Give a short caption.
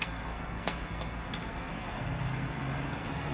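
Scattered sharp clicks of a metal spatula against a wok and a serving bowl as stir-fried food is scooped out, over a steady rushing noise.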